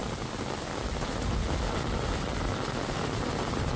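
Heavy rain falling in a steady downpour.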